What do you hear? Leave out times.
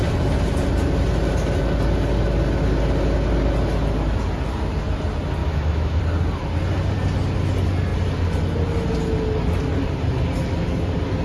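The bus's MAN D2066 10.5-litre six-cylinder diesel engine and drivetrain running under way, heard on board as a steady low rumble with engine notes that change as it drives.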